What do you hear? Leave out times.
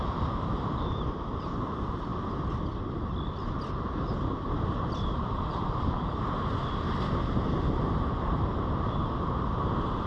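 Wind buffeting the camera's microphone over the steady wash of breaking surf on a beach.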